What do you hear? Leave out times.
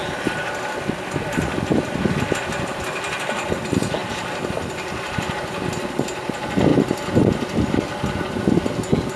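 Steady mechanical hum with several held tones from aerial tramway terminal machinery.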